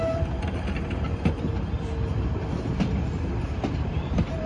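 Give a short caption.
PATH subway train rolling slowly over curved tracks and switches: a steady low rumble and clatter.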